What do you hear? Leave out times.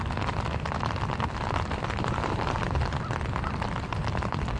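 Steady rain falling on an umbrella over the recorder and on the lake, with many separate drops ticking on the umbrella over a constant hiss.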